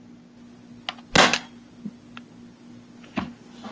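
A BB gun fires one sharp, loud shot about a second in, just after a faint click, probably with a sewing needle loaded in place of a BB; a few faint clicks follow.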